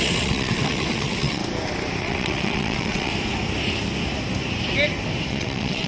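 Steady roadside traffic noise of vehicle engines, with indistinct voices in the background.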